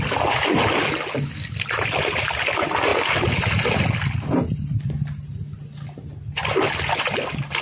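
Water splashing and sloshing as a small hooked fish thrashes at the surface beside a boat hull while it is hauled in on a handline. The splashing comes in two spells with a quieter pause in the middle, ending in a bigger splash near the end.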